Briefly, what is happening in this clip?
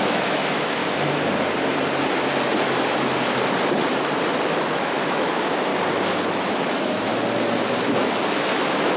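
Ocean surf rushing and breaking at an inlet, with wind buffeting the microphone and a few brief thumps.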